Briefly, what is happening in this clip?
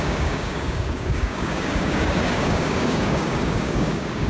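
Small waves breaking and washing up a sandy beach, the wash rising and falling as each wave comes in, with wind buffeting the microphone.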